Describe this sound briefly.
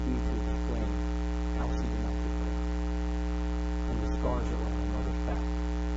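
Steady electrical mains hum with a stack of overtones, picked up by the recording. Faint, indistinct speech comes through now and then beneath it.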